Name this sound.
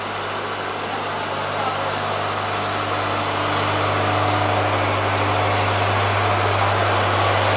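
generator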